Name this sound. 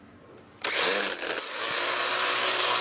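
string trimmer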